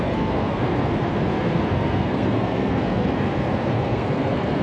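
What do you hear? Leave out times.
Flash-release discharge from Hitokura Dam: a jet of water from an outlet in the concrete dam wall crashing into the stilling basin below. It makes a steady, even rush of falling water that does not let up.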